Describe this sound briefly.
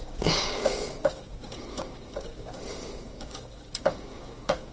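Screwdriver working at a screw on the earth strap of a Macintosh Plus's metal chassis: scattered small metallic clicks and ticks.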